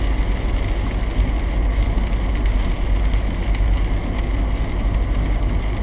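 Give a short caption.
Steady rumble and hiss of a car driving on a rain-soaked road, heard from inside the cabin: tyre and road noise on wet pavement.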